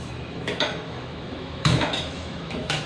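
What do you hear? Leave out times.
A few separate metallic clinks and knocks from a steel pan, ladle and gas stove as the burner is being turned on, over a steady low hum.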